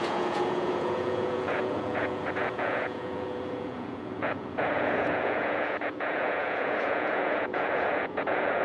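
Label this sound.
radio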